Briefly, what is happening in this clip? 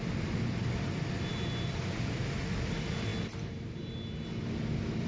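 Automatic pallet conveyor and strapping line running: a steady electric hum over a loud low rumble.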